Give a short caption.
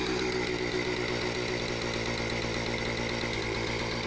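Kawasaki KV75 mini bike's small 72 cc two-stroke single engine, revived after years of sitting.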